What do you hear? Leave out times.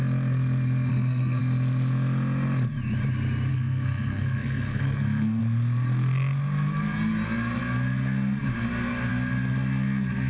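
Motorcycle engine heard close up from the rider's own bike, running loud and steady, its revs rising and dropping several times with throttle and gear changes as it picks up speed.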